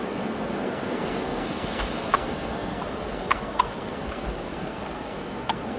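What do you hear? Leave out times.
Wild turkeys clucking: a few short, sharp single notes.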